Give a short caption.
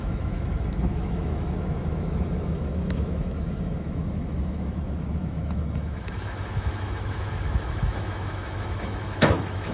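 Pickup truck engine idling steadily.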